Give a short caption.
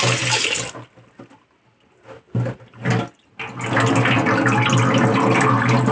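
Tap water running into a stainless-steel sink as raw fish pieces are rinsed by hand in a wire strainer.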